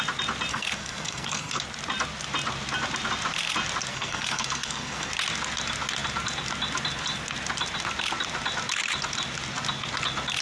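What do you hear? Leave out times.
A grand piano on fire, crackling and popping with many irregular sharp snaps, over a steady low rumble.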